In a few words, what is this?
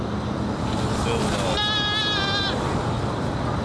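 goat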